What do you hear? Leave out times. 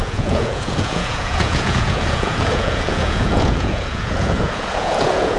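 Wind buffeting the camera microphone over a steady low rumble of skate wheels rolling on asphalt.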